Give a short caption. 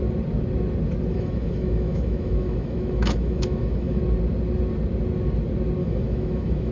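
Jet airliner cabin noise heard from a window seat beside the wing as the aircraft taxis: engines running steadily with a low rumble and a steady hum.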